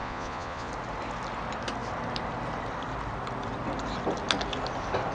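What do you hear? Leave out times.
Yellow Labrador puppy gnawing a raw chicken leg: scattered small clicks and crunches of teeth on bone.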